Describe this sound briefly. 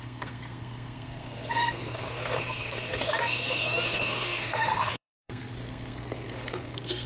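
Plastic toy tram and trolleybus being handled: scattered small plastic clicks and rattles over a steady low hum.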